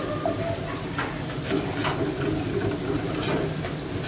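A metal ladle clicking a few times, irregularly, against a small stainless-steel pot while stirring coconut milk thickened with tapioca starch.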